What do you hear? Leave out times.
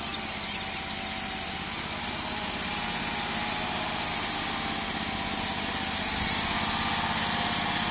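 John Deere Gator utility vehicle's engine running steadily as it drives slowly over grass.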